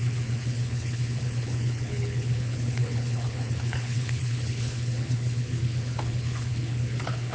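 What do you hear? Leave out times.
Pork belly and octopus sizzling on a round perforated Korean barbecue grill, a continuous crackle over a strong steady low hum, with a few sharp clicks now and then.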